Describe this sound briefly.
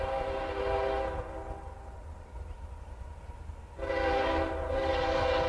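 Air horn of an approaching Union Pacific freight locomotive sounding a series of long multi-tone blasts with short gaps for a grade crossing, getting louder as the train nears. A steady low rumble from the train runs underneath.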